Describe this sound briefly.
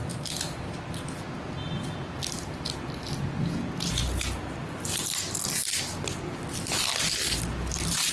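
Butcher's knife slicing through raw beef fat and meat along a carcass's ribs.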